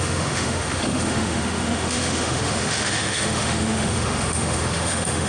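Suzuki Alto Works' 660 cc three-cylinder turbo engine idling steadily through an aftermarket KC Technica muffler, with a few sharp clicks and light rattles from handling inside the car. The sound cuts off suddenly near the end.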